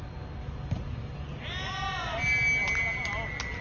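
Players shouting in celebration as a goal goes in, followed by a long, steady referee's whistle blast. Sharp slaps of hand claps and high-fives come near the end.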